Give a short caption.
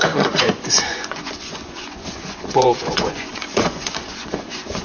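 Irregular clicks and knocks of a socket, extension and ratchet on a seat-rail bolt as it is worked loose.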